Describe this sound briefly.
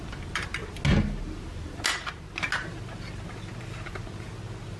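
Handling noise from a diecast LaFerrari model car turned in the hand: a few sharp clicks and knocks.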